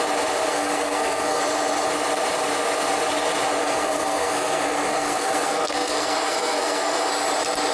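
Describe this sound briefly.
Hot air rework station blowing a steady hiss while reflowing a MOSFET onto a laptop motherboard.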